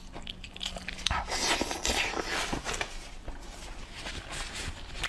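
A person chewing a mouthful of roast meat close to a clip-on microphone: irregular wet crunches and crackles, thickest in the middle.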